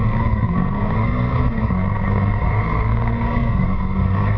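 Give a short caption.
Dirt bike engine running while being ridden, its revs rising and falling with the throttle.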